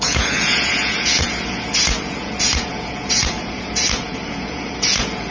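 Cold welding machine pulse-welding an iron tube, a sharp crackling zap with each of seven pulses, about one every 0.7 seconds, over a steady hiss that starts just after the beginning.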